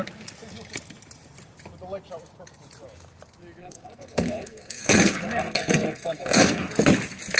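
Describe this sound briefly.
Rattan swords striking shields, helmets and armor in SCA heavy-weapons combat.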